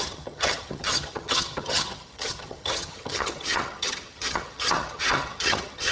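Hand ratchet clicking in steady back-and-forth swings, about two a second, running in the bolts of a front wheel hub unit bearing to draw it into the knuckle for a press fit.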